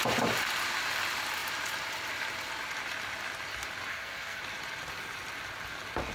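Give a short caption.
Balsamic vinegar sizzling in a hot dish of fried potatoes and onions, loudest just after it goes in and slowly dying down.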